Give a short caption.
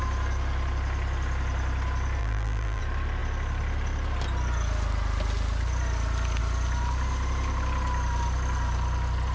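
Kubota compact tractor's diesel engine running under load while its front loader pushes into dirt and brush. A steady whine runs over the engine, and its pitch sags and recovers a few times as the machine labours.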